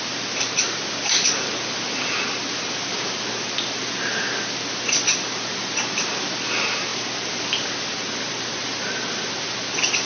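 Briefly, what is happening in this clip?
Hair scissors snipping through dry curly hair.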